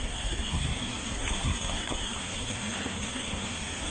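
Steady rain falling on pond water and grass, with scattered sharp ticks of drops and a low, fluctuating rumble on the microphone.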